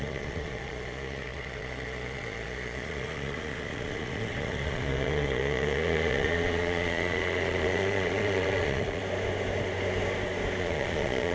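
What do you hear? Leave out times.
Motorcycle engine heard from the rider's own bike, running under the rider.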